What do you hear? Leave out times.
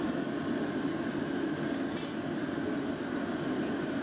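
Steady roar of a commercial gas wok range, with metal ladles clanking against the woks now and then.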